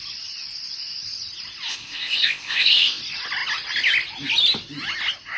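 Birds chirping in short, repeated calls over a steady high hiss, the calls mostly in the second half.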